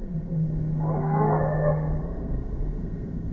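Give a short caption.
Three faint, drawn-out animal calls that bend up and down in pitch.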